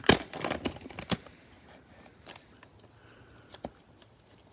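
Plastic wrapper of a Panini Prizm football card cello pack crinkling and crackling as it is torn open, with a burst of sharp crackles in the first second and a half, then fainter scattered ones.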